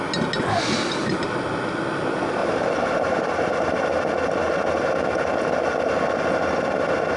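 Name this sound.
moka pot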